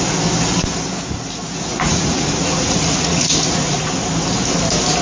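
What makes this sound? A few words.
steaming pot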